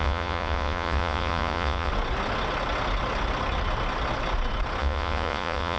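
Steady rumble of a heavy military truck's diesel engine running, with a faint steady whine.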